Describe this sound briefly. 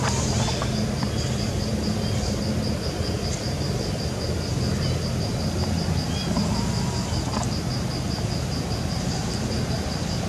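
Steady, high-pitched pulsing insect trill, with a low rumble underneath and a few faint ticks.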